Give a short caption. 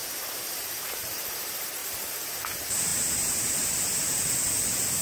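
Steady rush of flowing stream water.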